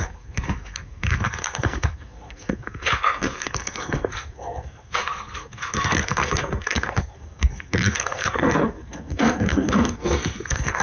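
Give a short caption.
Plastic binder pocket sleeves holding trading cards crinkling and rustling as pages are turned and pressed flat by hand, with irregular clicks and taps.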